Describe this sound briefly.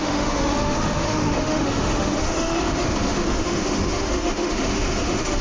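Motorcycle engine running under way with wind noise on the camera, its pitch climbing slowly as the bike gathers speed in one gear.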